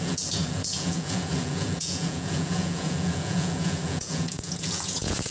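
Kitchen chimney (range-hood exhaust fan) running with a steady low hum, over puris frying in hot oil in an iron kadai, with a few light clicks as more puris go into the pan. A brief loud noise comes near the end.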